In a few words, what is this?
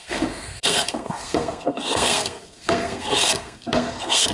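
hand plane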